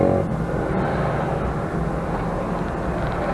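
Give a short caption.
Mercedes-Benz Conecto city bus's diesel engine running as the bus pulls away, heard from the driver's cab.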